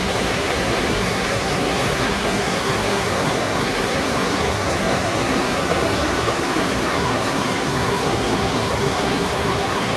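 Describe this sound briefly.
Fast, muddy floodwater rushing and churning through a breached channel in a steady, unbroken wash of noise.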